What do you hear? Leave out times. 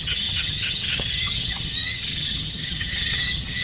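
A chorus of small frogs (khiat) and insects calling together.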